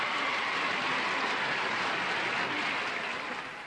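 Studio audience applauding, a steady wash of clapping that fades away near the end.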